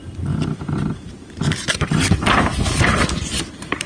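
Picture-book pages being turned by hand: soft, irregular paper rustling and crinkling from about one and a half seconds in until near the end.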